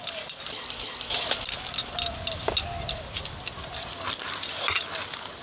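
Scattered light clicks and ticks of bangles and fingers as hands roll soft rice-coated dough balls, the sharpest click about four and a half seconds in. Faint short animal calls repeat behind them.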